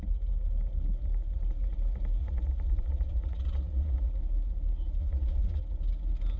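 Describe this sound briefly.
A pack of Harley-Davidson V-twin motorcycles idling together in a loud, steady, deep rumble.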